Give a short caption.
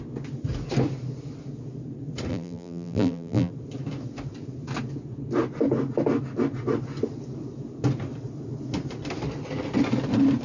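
Wooden beehive parts being worked: a series of sharp knocks, clicks and scrapes as the hive is pried open and boxes and frames are handled, over a steady low hum.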